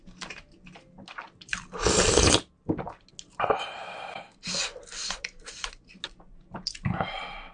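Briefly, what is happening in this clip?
Close-miked eating sounds: wet chewing and lip-smacking of seafood stew, a quick run of small sticky clicks.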